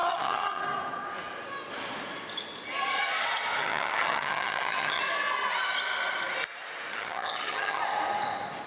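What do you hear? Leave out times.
Basketball game in a gymnasium: a ball being dribbled and bouncing on the hardwood floor while players and spectators call out and shout, the sound echoing around the hall.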